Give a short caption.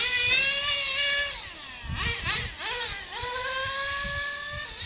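Kyosho FW-05RR 1/10 nitro touring car's small glow engine running at high revs, its high-pitched whine rising on each straight and dropping away as it lifts off for the corners, over and over.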